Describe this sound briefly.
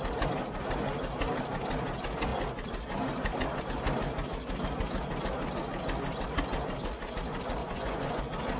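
1922 International 10-20 Titan tractor's two-cylinder engine running steadily under load as it traverses a hill, a fast, even beat of exhaust knocks.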